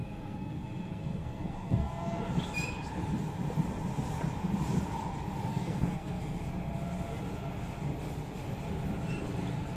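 SMRT C751B train cabin noise while running at speed on elevated track: a steady rumble of wheels on rail with faint steady motor tones. There is a knock about one and a half seconds in and a brief high wheel squeal with a click about a second later.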